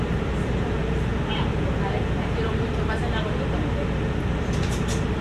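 Cabin of a Mercedes-Benz city bus standing still: a steady low engine hum, with passengers talking faintly in the background.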